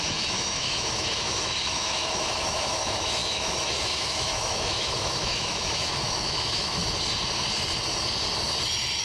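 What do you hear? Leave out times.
Diesel engine of a crawler dozer running steadily, a loud continuous rumble.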